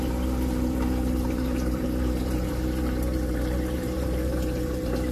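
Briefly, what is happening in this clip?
Aquarium water pump humming steadily, with water flowing through the tank's PVC return pipe; one tone in the hum wavers on and off.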